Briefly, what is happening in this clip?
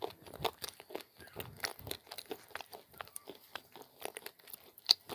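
Close-miked chewing of crunchy baked clay (Punjabi mitti), a dense, irregular run of small crisp crunches right at the mouth.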